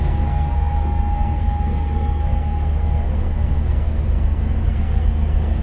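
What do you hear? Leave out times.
Indian Pacific passenger train's diesel locomotive running with a steady low rumble and a hum, with a faint whine coming and going.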